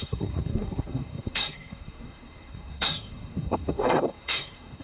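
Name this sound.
metal clink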